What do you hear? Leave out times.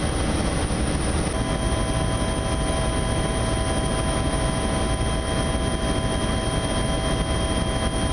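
Helicopter engine and rotor noise heard from inside the cabin in flight.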